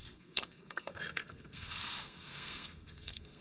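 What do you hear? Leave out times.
Fishing rod and reel being cast and worked from a bass boat: scattered clicks and knocks with a few short swishing rustles, over a faint steady hum.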